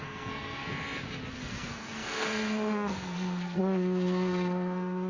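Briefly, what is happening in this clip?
Rally cars driven hard on a stage, engines revving high, their pitch climbing and falling again and again with gear changes and lifts off the throttle.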